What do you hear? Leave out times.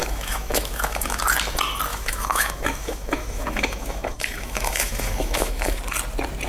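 Close-miked biting and chewing of crumb-coated fried bread buns: many irregular sharp crunches and mouth clicks.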